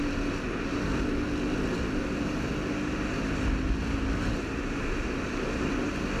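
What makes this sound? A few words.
motorcycle engine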